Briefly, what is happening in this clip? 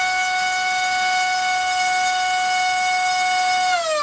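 MultiStar V-Spec 2205 2350kV brushless drone motor spinning a 4x4.5 bullnose propeller on a thrust stand, run up on a 3-cell battery.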